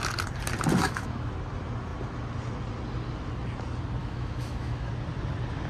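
A thin plastic bag crinkling and rustling for about the first second as it is pulled open, with one sharper crackle near the end of it. After that a steady low hum carries on.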